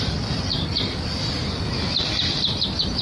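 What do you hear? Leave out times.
Birds chirping and trilling continuously in rapid high-pitched runs, with a few soft low thumps scattered through.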